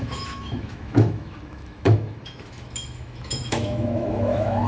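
Three knocks as the heavy rubber hydraulic hose is handled against the hose-cutting machine. About three seconds in, the cutter's electric motor starts, its whine rising in pitch and then holding steady.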